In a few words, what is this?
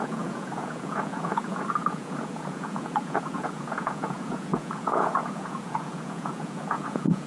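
underwater crackle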